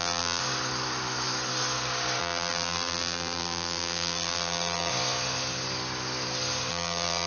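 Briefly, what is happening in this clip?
Brush cutter fitted with a grass-cutting blade, its small engine running steadily as it mows grass.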